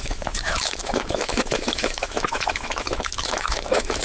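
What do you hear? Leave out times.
Close-miked eating with the hands: chewing and crunching of puri and curry-soaked meat, with many small irregular wet clicks and the food being torn and handled.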